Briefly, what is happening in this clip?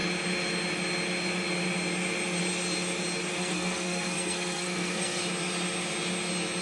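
Table saw running at full speed, its motor and spinning blade giving a steady, even whirring hum.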